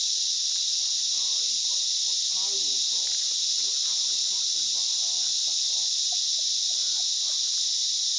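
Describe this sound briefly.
Cicada chorus: a deafening, steady, high-pitched drone that never lets up.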